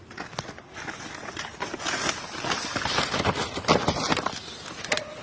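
Irregular rustling and crinkling handling noise with scattered light clicks and knocks as things are shifted about.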